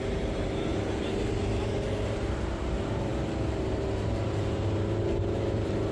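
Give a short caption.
Street traffic noise: a steady droning hum over a low rumble of engines.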